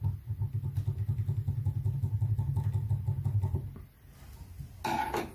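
Brass key blank being wiggled back and forth in the keyway of a Master 6271 puck lock with a flat file for grip, a fast metallic rattle, done to make the pins mark the inked blank for impressioning a key. The rattle stops about three and a half seconds in, and a few louder short scraping clatters follow a second later.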